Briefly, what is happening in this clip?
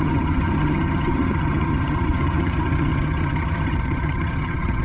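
Cruiser motorcycle riding at road speed: the engine runs steadily under heavy wind rush on the bike-mounted microphone.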